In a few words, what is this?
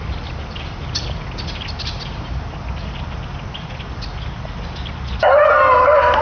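beagles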